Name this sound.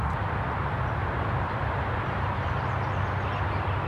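outdoor ambience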